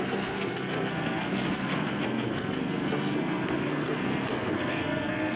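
A steady, engine-like machine hum. Over it are light, repeated clicks from the ratchet handle of a seam setter being pumped to draw two granite slabs together.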